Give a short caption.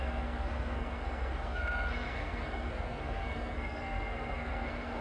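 Diesel locomotives running in a rail yard: a steady low rumble with a faint hum that comes and goes.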